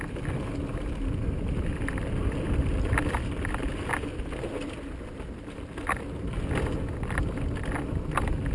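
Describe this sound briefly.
Mountain bike rolling over bare sandstone: a steady low rumble of wind on the microphone and tyres on rock, broken by scattered short sharp clicks and rattles from the bike.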